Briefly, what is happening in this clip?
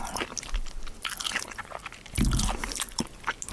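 A person biting into a juicy piece of fruit and chewing it, in irregular bouts, with a few louder bites standing out.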